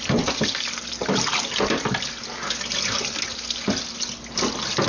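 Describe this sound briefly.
Kitchen tap running in a stainless steel sink onto a whole raw duck while gloved hands rub and scrub it clean, with several short wet slaps and splashes as the carcass is handled.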